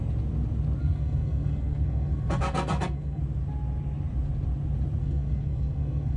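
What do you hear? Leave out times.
Steady low rumble of a coach bus driving along a road, heard from inside the cabin.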